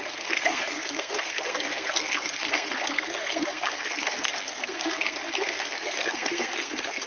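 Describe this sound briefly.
Shallow stream running over rocks: a steady trickling and splashing of water, light and even, with no deep rumble.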